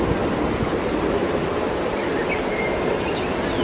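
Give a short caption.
Steady rushing of running water.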